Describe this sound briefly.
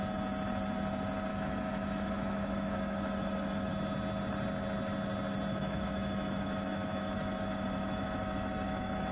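Helicopter in flight, heard as a steady drone with several constant whining tones that do not change.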